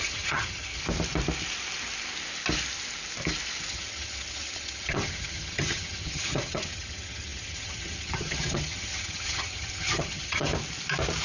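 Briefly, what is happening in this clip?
Shrimp, rice and mixed vegetables sizzling in a frying pan while being stirred and turned with a wooden spoon. There is a steady sizzle.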